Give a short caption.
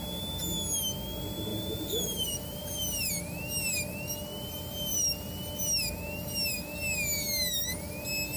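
High-speed dental air-turbine handpiece with a tapered diamond bur cutting a typodont tooth during an abutment (crown) preparation. It gives a high whine whose pitch dips and comes back up over and over, each dip as the bur is pressed against the tooth wall.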